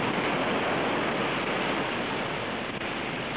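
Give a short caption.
Surf washing onto a beach.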